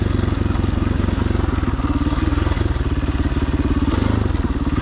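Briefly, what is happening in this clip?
KTM 500 XCF-W dirt bike's single-cylinder four-stroke engine running as it is ridden, throttle opening and closing.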